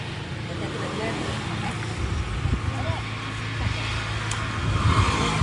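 A motor vehicle's low engine hum from the roadside, swelling near the end, with faint voices in the background.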